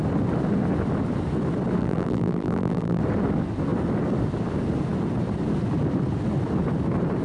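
Steady rush of fast-flowing river water, with wind buffeting the microphone.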